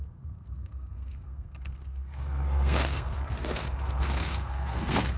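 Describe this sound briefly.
Dry, papery shell of an old wasp nest crackling and scraping as it is pushed and brushed right against the microphone, with a low rumble underneath.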